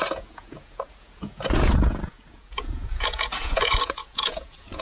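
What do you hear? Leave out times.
Great tits flapping, landing and scrabbling on a wooden platform feeder close to the microphone, scattering seed.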